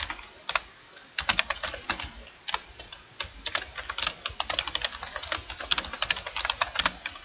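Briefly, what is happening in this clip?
Computer keyboard typing in runs of rapid keystrokes with short pauses between them.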